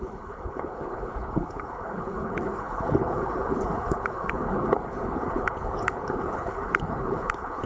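Underwater recording near a dolphin pod: a steady muffled water rush with scattered sharp clicks and one faint high whistle about two and a half seconds in.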